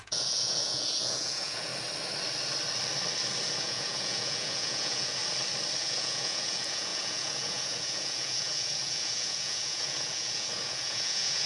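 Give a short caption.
Hand-held gas torch burning with a steady hiss as its blue flame heats small wire parts for soldering.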